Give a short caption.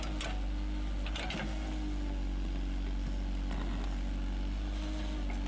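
JCB Sitemaster backhoe loader's diesel engine running steadily while its backhoe bucket digs through soil and roots, with frequent short cracks and scrapes of roots and stones against the bucket.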